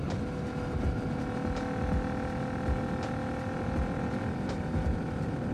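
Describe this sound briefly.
A 2019 Royal Enfield Continental GT 650's parallel-twin engine runs through a Diablo full exhaust at a steady cruise, with wind noise on the microphone.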